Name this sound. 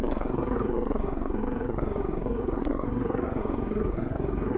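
motor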